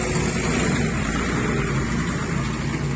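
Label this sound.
truck engine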